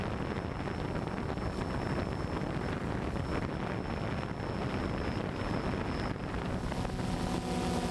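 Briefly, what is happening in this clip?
DJI Phantom quadcopter's propellers whirring, heard from the camera on the drone itself.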